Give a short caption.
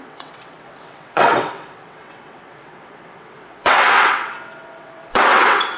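Three hard clanks of metal kitchenware striking a work surface.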